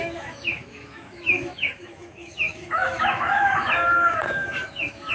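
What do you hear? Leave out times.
A rooster crowing.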